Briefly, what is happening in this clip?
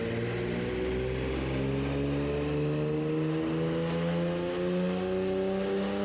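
2010 Infiniti G37's 3.7-litre V6, breathing through a cold air intake and catless exhaust, making a full-throttle pull on a chassis dyno after ignition timing was added.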